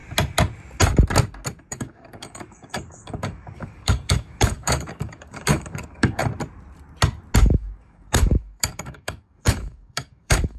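Steel crowbar repeatedly whacking a laminated steel padlock on a metal hasp on a wooden shed door. The result is an irregular series of sharp metal clanks, the lock holding under the blows.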